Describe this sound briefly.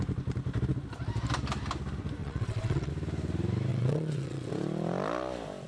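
Polaris RZR RS1's parallel-twin engine running steadily at low revs while crawling down a rock ledge, with a few knocks of tyres and chassis on rock.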